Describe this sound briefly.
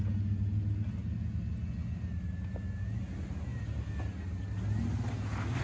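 Off-road 4x4 engines working on a dirt trail. A steady engine note gives way to an engine revving up and down again and again while a wheel spins in the dirt.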